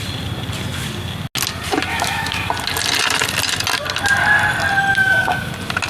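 A rooster crows once about four and a half seconds in, ending on one long held note. Before it come sharp clinks and a splash as liquid is poured from a metal pot into a ceramic bowl.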